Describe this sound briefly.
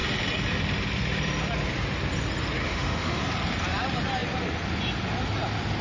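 Steady road traffic noise from passing motor vehicles.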